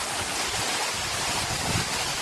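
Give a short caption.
Wind rushing through beech woodland with rain, a steady even hiss.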